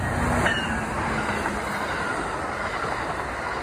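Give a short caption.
Amtrak Illinois Zephyr passenger train passing at speed on steel rail.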